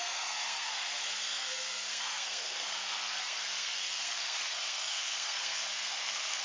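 Heavy super stock pulling tractor's turbocharged diesel engine running flat out under load as it drags the sled. The sound is steady and loud, with a high whine riding over it.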